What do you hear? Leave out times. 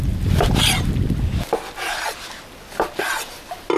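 Knife chopping on a wooden cutting board.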